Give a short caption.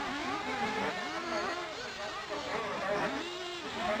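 Several radio-controlled off-road racing buggies running together, their motors repeatedly rising and falling in pitch as they accelerate and slow through the corners, with people talking in the background.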